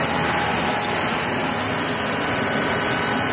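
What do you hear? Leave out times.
5000 L Dongfeng road sweeper truck at work: its engine and suction fan running with a steady, loud rush of air and several steady tones while the brush and suction nozzle pick grit off the concrete.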